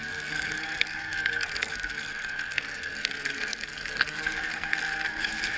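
Arctic Cat ZR500 snowmobile's two-stroke engine running at a steady cruise, its pitch dipping slightly and rising again near the middle, with many irregular sharp clicks over it.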